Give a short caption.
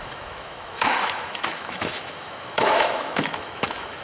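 Axe chopping into a block of wood mounted high on a pole, in springboard chopping.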